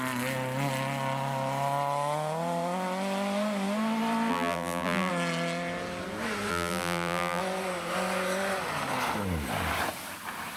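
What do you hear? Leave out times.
Peugeot 106 rally car at full throttle on a gravel stage, engine revving hard.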